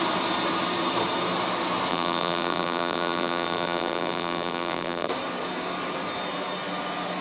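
Liectroux B6009 robot vacuum cleaner running on carpet: the steady whirr of its suction fan with a low hum, growing slightly fainter as it drives away. A light click about five seconds in.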